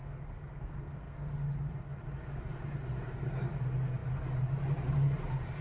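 Steady low background hum and rumble with no distinct events.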